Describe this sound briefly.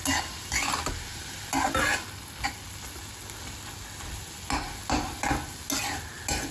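Spatula scraping and knocking against a kadhai as cooked red amaranth greens are stirred and turned over, with a faint sizzle underneath.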